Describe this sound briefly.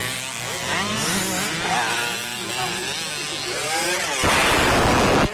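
Several 50cc two-stroke motocross bikes revving up and down together on the dirt track.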